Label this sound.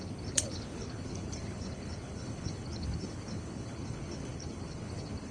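bird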